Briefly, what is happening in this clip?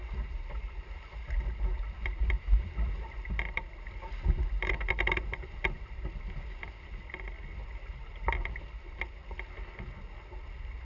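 Wind buffeting the microphone and water rushing past the hull of a sailing yacht under way.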